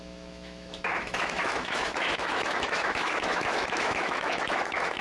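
A brief lull with a steady electrical hum, then an audience applauding from about a second in.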